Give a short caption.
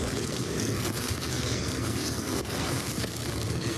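Steady outdoor background noise, an even rushing hiss over a low rumble, with no single event standing out.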